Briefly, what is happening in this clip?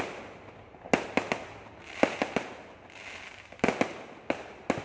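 Aerial fireworks going off in quick succession.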